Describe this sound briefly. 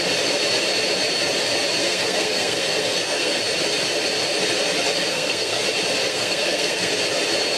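MiG-15 jet fighter's turbojet engine running steadily in flight, heard from inside the cockpit under the canopy as a constant rush of engine and airflow noise with a thin, steady high whine.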